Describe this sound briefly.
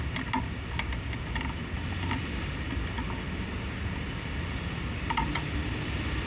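Steady low rumble with scattered clicks and rattles from a parked race car's cockpit as the strapped-in driver shifts.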